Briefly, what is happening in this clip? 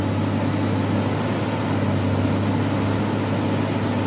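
Railway track tamping machine at work, its diesel engine running in a steady low drone that does not change.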